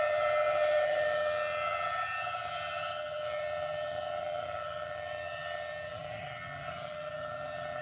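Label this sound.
warning siren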